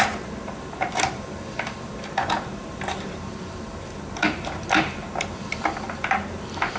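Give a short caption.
Irregular light clicks and taps of metal parts as a lock cylinder with a thumb-turn is worked into position in a glass-door patch lock.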